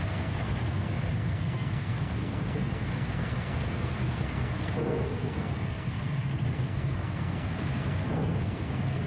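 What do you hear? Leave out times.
Fire engine's diesel engine idling steadily close by, a constant deep rumble with no revving.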